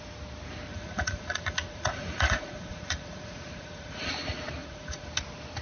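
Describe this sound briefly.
Lock pick working the pins in the rear of a brass Schlage split-core padlock's core under tension: small irregular clicks and taps of steel pick against pins and brass.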